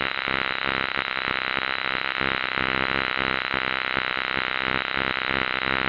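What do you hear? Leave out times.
A steady buzzing drone with a rapid, even pulse, unchanging throughout.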